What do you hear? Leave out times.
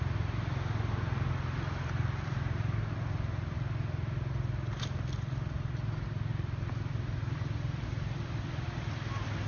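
Steady low rumble of outdoor background noise.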